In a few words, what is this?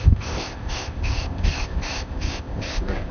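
spray paint can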